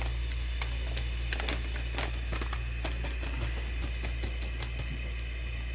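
Steady low hum with scattered light crinkles and ticks from a plastic packet of powder being handled over a plastic mixing bowl.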